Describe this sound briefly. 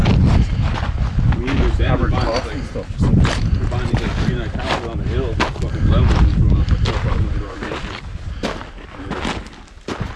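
Footsteps crunching over loose rock scree.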